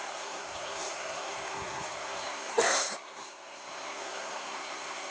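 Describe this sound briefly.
Steady rushing of the Arkavathi River in flood, its fast brown water overflowing its banks.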